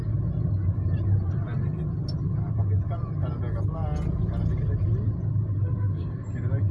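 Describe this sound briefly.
Steady low engine and road rumble heard from inside the cabin of a manual-transmission Daihatsu car driving slowly.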